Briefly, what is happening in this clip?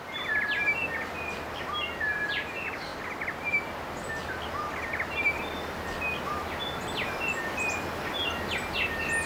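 Dawn chorus of many native forest birds singing and calling at once: a busy, overlapping mix of short chirps, whistles and trills.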